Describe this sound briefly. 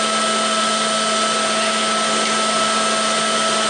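1950s Vactric W404 cylinder vacuum cleaner running steadily, a motor whine with a low hum under it, as its floor nozzle is worked over carpet.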